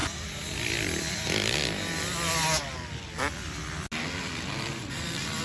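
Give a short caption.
Several motocross dirt bikes racing on a track, their engines revving up and down in pitch as they ride through jumps and bends. The sound jumps between clips.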